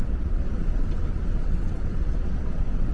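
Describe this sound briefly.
Steady rumbling cabin noise of an Airbus A380 airliner in flight, heard from inside the passenger cabin.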